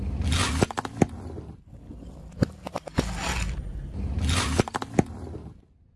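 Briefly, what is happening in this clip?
Car tyre rolling over a plate heaped with M&M candies, crushing them: two rounds of crunching, each with several sharp cracks as the candy shells and the plate beneath break.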